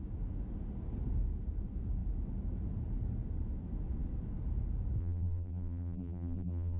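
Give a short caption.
Steady low rumble of a car driving along a highway, heard from inside the cabin as tyre, road and engine noise.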